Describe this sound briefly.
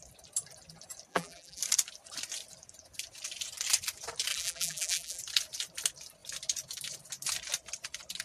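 A few sharp knocks of a spoon on a metal pot early on.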